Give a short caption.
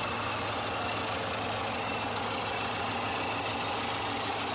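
Caterpillar D7E crawler dozer's diesel engine idling steadily, with an even clatter.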